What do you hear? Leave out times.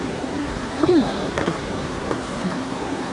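Outdoor ambience: a steady rushing noise, with a few faint, brief calls or voice-like sounds.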